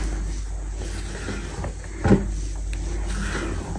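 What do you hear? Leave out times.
A silicone spatula stirring and folding flour into cake batter in a glass bowl: soft scraping.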